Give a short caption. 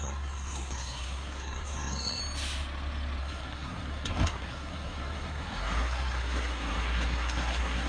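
Peterbilt garbage truck with an Amrep automated side-loader, its diesel engine running and growing louder as it approaches, with a few short air-brake hisses.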